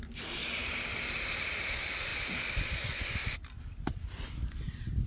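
Aerosol spray can of primer spraying onto bare sandblasted steel in one steady hiss of about three seconds that starts and cuts off sharply, followed by a single click. The primer is a quick coat to keep the freshly blasted, pitted metal from flash rusting.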